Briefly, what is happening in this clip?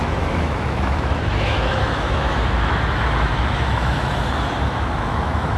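Steady street traffic noise.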